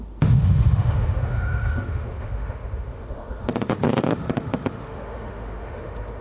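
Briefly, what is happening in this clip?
8-go senrin-dama aerial firework shell.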